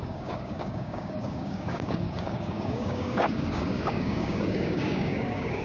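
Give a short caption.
Wind rumbling on a phone microphone, with a steady hiss of road noise from wet streets. It grows louder.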